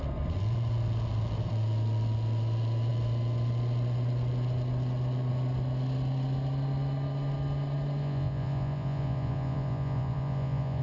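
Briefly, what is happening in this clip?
Motorcycle engine running at a steady speed.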